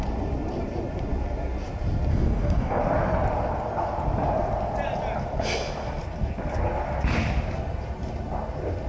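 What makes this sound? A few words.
wind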